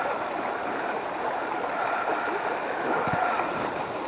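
Steady, faint rush of river water running over a shallow riffle, with a couple of small clicks a little past three seconds in.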